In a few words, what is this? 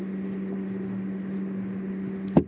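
boat motor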